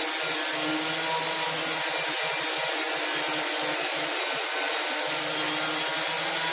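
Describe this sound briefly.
Angle grinder with a flap disc sanding rust off a car's steel wheel-arch edge, running steadily with a high whine.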